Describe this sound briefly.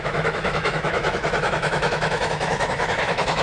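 Lancashire & Yorkshire Railway Class 21 'Pug' 0-4-0 saddle tank steam locomotive working past with a short goods train, its exhaust beats coming fast and even.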